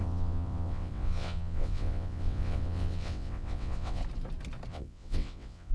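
Pickup truck rolling slowly over a gravel dirt road: a low road rumble at first, then scattered clicks and rattles from the cab. Near the end it goes quieter with a single click, then loud, gusty wind on the microphone cuts in suddenly as the cab is opened to the wind.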